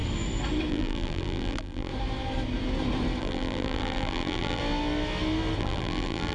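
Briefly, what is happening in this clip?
Lamborghini Huracán's V10 at racing speed, heard from inside the cabin.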